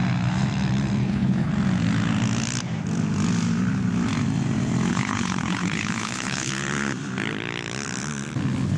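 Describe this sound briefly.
Racing quad bike (ATV) engines revving and running hard around a dirt track, the engine note rising and falling as the quads accelerate and back off through the corners.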